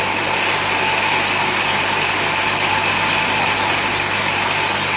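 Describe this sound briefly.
Aquarium filter and pump running, with a steady rush of moving water over a low hum.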